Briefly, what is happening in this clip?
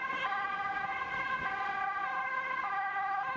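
Two-tone siren of Dutch emergency vehicles, switching steadily back and forth between two pitches, over the noise of passing traffic.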